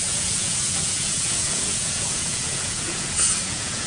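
A steady high hiss of background noise, with one short sharp sound about three seconds in.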